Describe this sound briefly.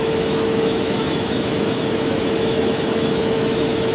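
Steady loud industrial roar with a constant humming tone, in a steel melt shop while an open hearth furnace is charged with molten metal from a crane ladle.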